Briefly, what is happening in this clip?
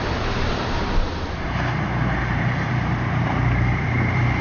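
Boat engines running at speed as a dive boat passes close by, with the rush of its bow wash and wind buffeting the microphone.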